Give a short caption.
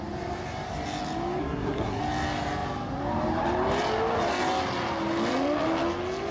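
Several drift cars' engines revving up and down as they slide around the course in a tandem, with many overlapping pitch sweeps rising and falling, over the noise of sliding, smoking tyres.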